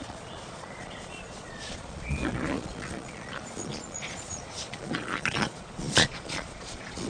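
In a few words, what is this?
puppy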